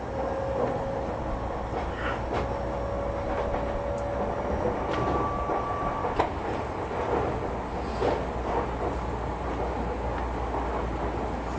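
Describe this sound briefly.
Tokyo Metro 10000-series electric train running on the line.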